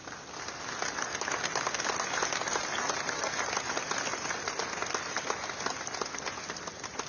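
A crowd applauding, building up about half a second in and dying away near the end.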